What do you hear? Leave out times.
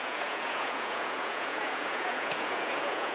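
Ocean surf washing over a rocky shore, a steady even rush of water.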